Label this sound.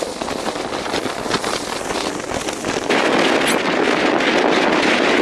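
ATV engine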